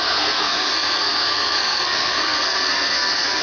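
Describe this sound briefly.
Squeegee sharpening machine running steadily, its electric motor driving the grinding wheel against a clamped rubber squeegee blade. It gives an even high whine over a constant hiss.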